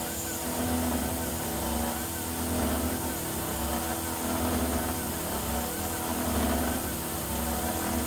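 Desktop CNC router spindle running while its end mill bores a hole in a block of aluminum. The cutting sound swells and fades about once a second. A steady hiss comes from the compressed-air blast that cools the bit and clears the chips.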